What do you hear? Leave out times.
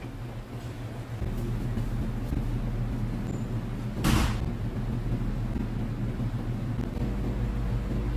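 Wooden spatula clicking and scraping against a stainless steel pan while stirring sauce and penne.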